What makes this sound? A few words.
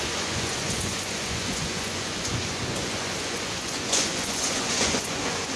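rain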